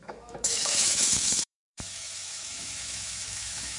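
Shredded kohlrabi dropped into hot oil in a non-stick kadai: a few light knocks, then a loud burst of sizzling about half a second in. After a brief break it settles into a steady, quieter sizzle as the strips fry.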